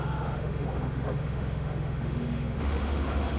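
Idling engines of fire trucks, a steady low hum with faint voices in the background. The hum turns deeper and stronger about two and a half seconds in. A rushing hiss from the burning forest cuts off just after the start.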